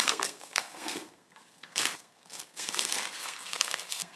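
Packaging rustling and crinkling as items are handled out of a cardboard box: a plastic bag and paper wrapping, in several irregular bursts.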